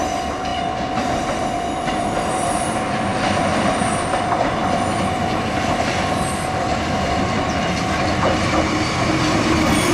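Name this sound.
electric train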